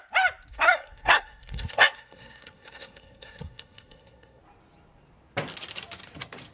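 Jack Russell terrier barking five times in quick succession, short sharp barks. Near the end comes a quick run of scuffs and clatters.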